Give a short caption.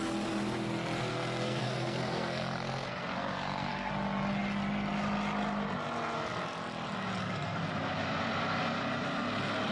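Several pickup-truck race engines running hard together as a pack laps an oval track, their pitch rising and falling as the trucks lift for the turns and accelerate down the straights.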